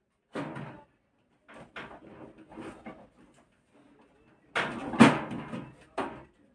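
Knocks and clatter from a microwave oven's control panel and casing being handled by hand, in several short bursts, loudest about five seconds in.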